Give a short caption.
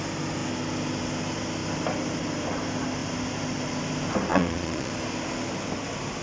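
JCB tracked excavator's diesel engine running steadily over the rush of muddy floodwater.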